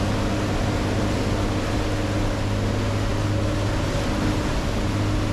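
Tour boat's engine running steadily with a low hum, under an even rushing noise of wind and water.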